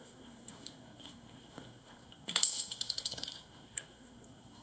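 Plastic cap of a hot sauce bottle being worked open by hand: a quick run of small clicks about two seconds in, then one more click.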